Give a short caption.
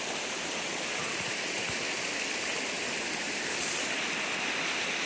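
Shallow mountain stream running over rocks.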